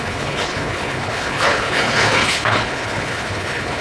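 Plastic Lite Brite board being handled on a desk: a few knocks and scrapes, the sharpest about two and a half seconds in.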